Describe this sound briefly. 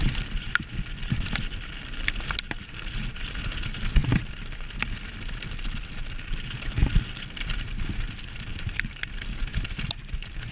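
Mountain bike riding fast down a rough dirt and stony trail: the tyres rumble and crunch over the ground while the frame and chain rattle. Sharp knocks come over bumps.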